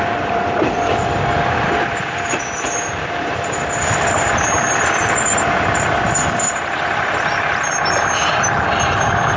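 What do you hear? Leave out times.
Tenryu-Hamanako Railroad single-car diesel railcar running along the line.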